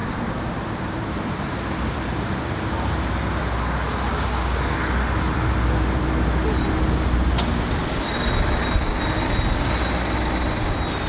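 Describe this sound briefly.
Road traffic going round a roundabout.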